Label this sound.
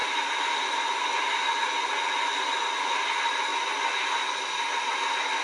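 model train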